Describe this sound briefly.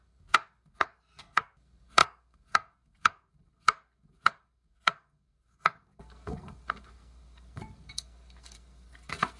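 Chef's knife cutting vegetables on a wooden cutting board: slicing a cucumber.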